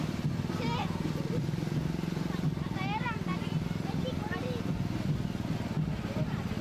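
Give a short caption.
A small motorcycle-type engine running steadily, pulling a procession float, under the overlapping chatter and calls of children's voices.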